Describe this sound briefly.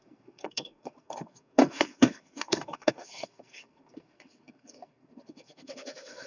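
Hands handling and opening a cardboard collectibles box: scattered knocks, taps and scrapes against the box.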